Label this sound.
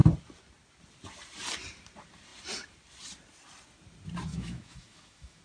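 bedding rustle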